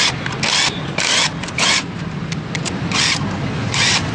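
A handheld power wrench spun in about six short bursts, each about a third of a second, as it loosens the clutch pressure-plate bolts on a Yamaha FZ 2.0 engine. A steady low hum runs underneath.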